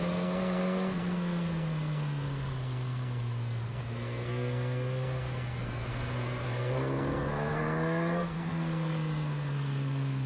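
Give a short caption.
Suzuki GSX-S1000's inline-four engine heard from the rider's seat, its note repeatedly rising under throttle and falling back as the bike rides through a series of bends.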